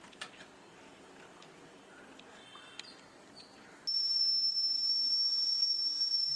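Steam escaping from the vent of a stainless-steel idiyappam steamer lid as a loud, steady, high-pitched whistle that starts abruptly about four seconds in. The steam is up and the idiyappam is cooking. Before it come a few faint clinks as the lid is settled on the pot.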